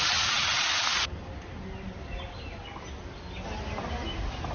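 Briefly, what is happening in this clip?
Chicken frying hard in an oil-filled pan that has flared into flames, a loud steady hiss and sizzle.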